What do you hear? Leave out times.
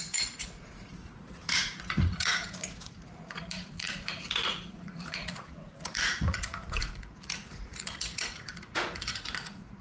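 A hand ratchet wrench clicks in quick, irregular runs as the intake runner's 12 mm bolts and nuts are backed off.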